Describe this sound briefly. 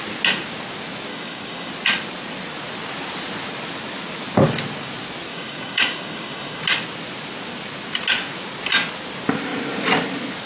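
A series of sharp, irregular clicks from a normally-closed microswitch on a kitchen cabinet door being pressed and released by hand, switching the cabinet's 12-volt LED strip light.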